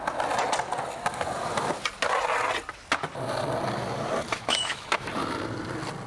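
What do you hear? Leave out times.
Skateboard wheels rolling over asphalt and concrete, broken by sharp clacks of the board being popped and landing, repeated over several tricks.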